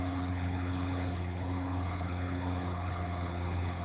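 Outboard motor on a small fishing boat running steadily, a continuous low drone that holds the same pitch throughout.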